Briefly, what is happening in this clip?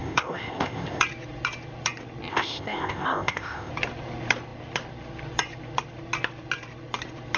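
Wire potato masher mashing boiled broccoli and cauliflower with butter in a stainless steel pot.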